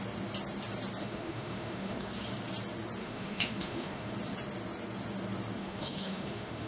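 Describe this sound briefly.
A thin stream of running water splashing onto a turtle's shell and a tiled floor: a steady hiss broken by irregular sharp splatters.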